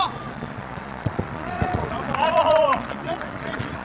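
Footballers' shouts and calls on a small-sided pitch, with sharp thuds of the ball being kicked and struck. A burst of shouting comes around the middle as a goal is scored.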